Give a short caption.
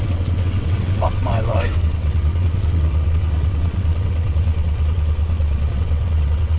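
Honda Talon side-by-side's parallel-twin engine running at low speed.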